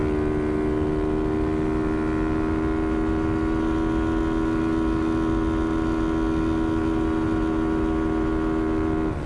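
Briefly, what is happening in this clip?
Motorcycle engine running flat out at high, steady revs, with wind rushing past.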